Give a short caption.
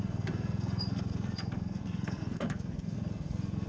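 Riding lawn mower engine running steadily under load while towing a cart over rough ground.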